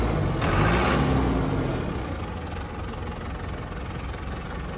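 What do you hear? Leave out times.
2003 New Holland TS100 tractor's diesel engine idling steadily.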